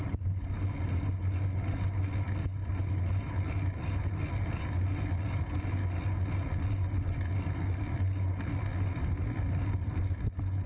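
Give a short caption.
Steady low rumble of road vibration and wind picked up by a seat-post-mounted action camera on a bicycle riding over wet city streets.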